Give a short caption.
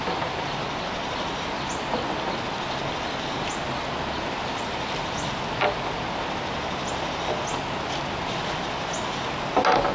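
Sharp knocks of bamboo poles and timber being set down and shifted on log beams: a single knock.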